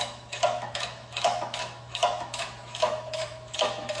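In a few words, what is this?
hydraulic press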